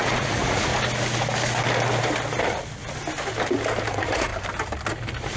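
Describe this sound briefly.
Plastic rubbish bags rustling and crinkling as gloved hands pull and shift them through a full bin.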